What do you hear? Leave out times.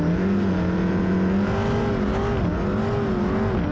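468 cubic-inch big-block Chevy V8 with open exhaust headers, running hard in a V-drive Sanger hot boat under way on the water, with wind and water rushing.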